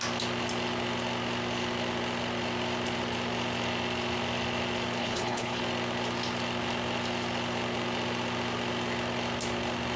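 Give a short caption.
A steady machine hum holding several constant low pitches, with a few faint clicks over it.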